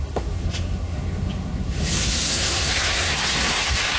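Water sprayed from a sprayer onto a pork rib in a charcoal kettle grill: a steady hiss that starts about two seconds in.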